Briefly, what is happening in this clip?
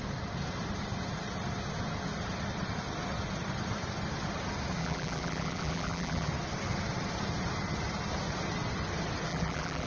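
Case IH Axial-Flow 9240 combine harvester running under load while cutting and threshing wheat: a steady, dense engine and machinery drone that grows a little louder as the machine comes past.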